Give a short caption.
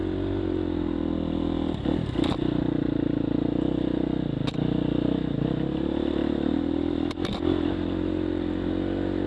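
Dirt bike engine running as the bike is ridden over rough trail, its revs rising and falling with the throttle.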